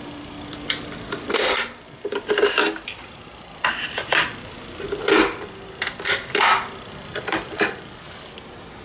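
Mechanical clicks and clunks from a 1970 Magnavox cassette player's cassette door and transport as the door is opened, the cassette is lifted out and the door is shut again. About a dozen sharp clicks, the loudest about one and a half seconds in and again about five seconds in.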